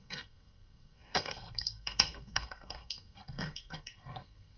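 Loose Lego bricks clicking and clattering as hands rummage through plastic pieces on a table: a run of small, sharp clicks that dies away near the end.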